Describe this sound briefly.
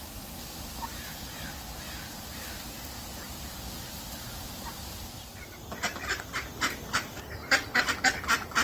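Young ducks calling.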